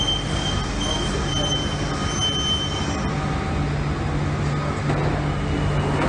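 London Underground Central Line 1992-stock train braking to a stop: a high steady wheel-and-brake squeal that cuts off about three seconds in, over a steady low hum from the train.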